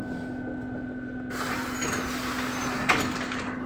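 Inside a moving BKM-321 trolleybus: a steady electric hum from the drive. Midway a hiss rises for about a second and a half, and a sharp click comes near the end.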